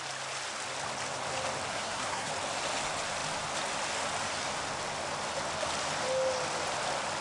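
Rushing, choppy water, a steady wash of noise. Three short tones stand out briefly above it near the end.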